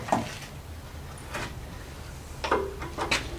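Handling noise on a handheld tile saw's aluminium guide rail: about six light clicks and knocks, spread out, with the saw's motor not running.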